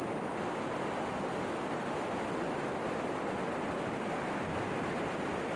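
Ocean surf breaking and washing up a sandy beach: a steady rush of waves with no single crash standing out.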